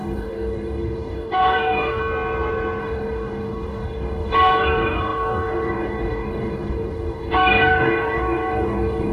Soundscapes > Urban
Church bells ringing in the middle of a city
bells, church, city, field-recording